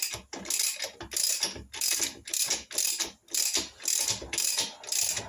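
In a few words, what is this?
ratchet wrench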